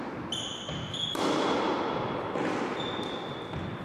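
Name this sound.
tennis racket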